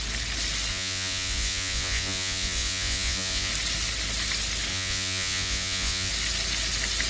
Sound effects > Objects / House appliances
FOODCook-CU Fried Chicken Legs, Batter, Sizzling, Bubbling, Looped Nicholas Judy TDC
Fried chicken legs being cooked. Looped.